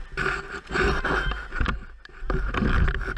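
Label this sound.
siren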